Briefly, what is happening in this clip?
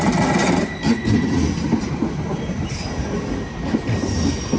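An NS Koploper (ICM) electric multiple unit runs past along the platform, with wheels rumbling and clattering over the rails. High-pitched wheel squeal comes and goes several times as the coaches pass.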